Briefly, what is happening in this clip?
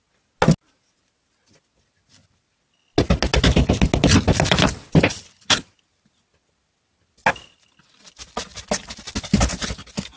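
Handling sounds from dismantling an old wooden plow plane and its rusted iron fittings: scattered clicks and knocks of metal and wood with pauses between them.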